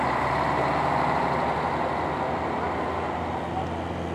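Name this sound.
tractor engine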